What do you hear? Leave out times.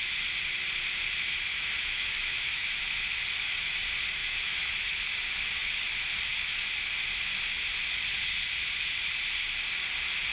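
Wind rushing over the camera microphone on a sport motorcycle cruising at steady speed, with the engine's faint steady tone underneath.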